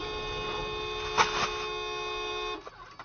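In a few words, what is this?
car horn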